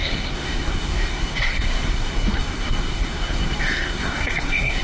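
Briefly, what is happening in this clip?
Silver gulls giving short, scattered squawking calls.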